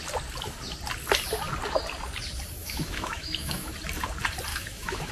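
Small boat drifting on a still forest creek: scattered light knocks and water drips, with a faint high-pitched bird or insect call repeating about once a second.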